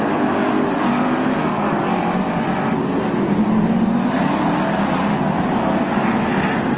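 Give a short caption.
A pack of BriSCA F1 stock cars racing, their V8 engines running together in a constant loud din that rises and falls in pitch as the cars accelerate and lift off.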